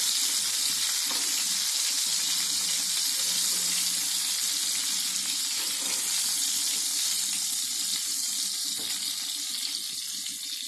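Hot mustard oil sizzling steadily in a frying pan as shallow-fried prawns are lifted out with a spatula, with a few faint ticks. The sizzle eases slightly near the end.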